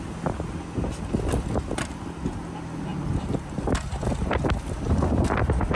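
Wind buffeting the microphone over the low rumble of a pontoon boat being towed on its trailer along an unpaved road. Sharp pops and knocks come more often and louder in the second half.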